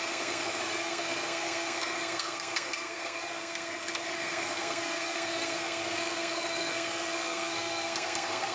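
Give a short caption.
Electric stand mixer running steadily, its beaters whipping cake batter with powdered sugar.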